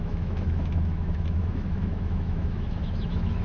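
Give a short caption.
Off-road vehicle driving slowly on a dirt track: a steady low rumble of engine and drivetrain.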